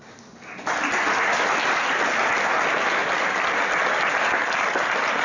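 A large audience breaks into applause about half a second in, the clapping starting abruptly and then holding steady and loud.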